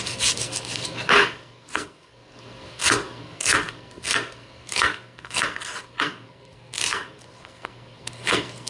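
Large kitchen knife dicing an onion on a plastic chopping board: separate sharp knocks of the blade hitting the board about one or two a second, then a quicker run of lighter taps near the end.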